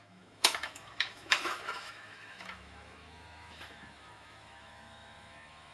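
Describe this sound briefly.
Sharp crinkles and knocks of an aluminium foil takeaway tray being handled and set down in sink water.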